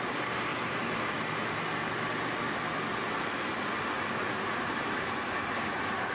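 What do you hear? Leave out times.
Steady cockpit noise of a Tecnam P2002 Sierra light aircraft in flight: its Rotax 912 flat-four engine and propeller running at a constant setting under a heavy rush of wind, heard from inside the cabin.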